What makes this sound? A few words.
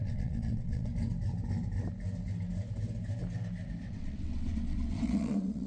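truck exhaust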